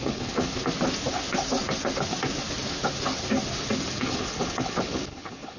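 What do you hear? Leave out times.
Wooden spatula stirring sliced onions in hot oil in a non-stick kadai, with irregular light knocks and scrapes against the pan over a faint sizzle.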